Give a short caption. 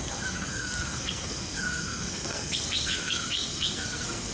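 Forest birds calling.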